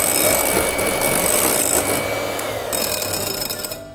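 Electric hand mixer running steadily with a high whine, its beaters whipping liquid cream in a glass bowl. It slows and is switched off near the end.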